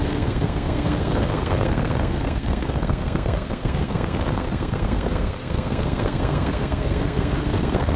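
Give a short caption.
Onboard sound of a superkart at racing speed on a wet track. Its engine runs at high revs that rise and fall with the gear changes, mostly buried under heavy wind buffeting on the microphone.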